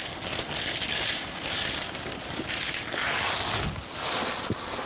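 Trading-card pack wrappers crinkling and being crumpled as cards are handled, with a louder burst of crumpling about three seconds in.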